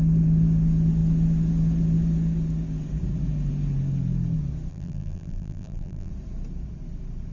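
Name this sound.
car engine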